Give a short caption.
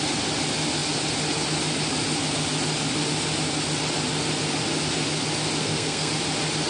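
Grain destoner machine running: a steady motor hum under a loud hiss of grain moving across its deck.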